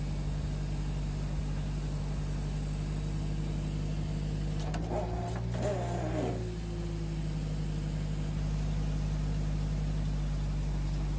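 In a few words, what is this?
truck engine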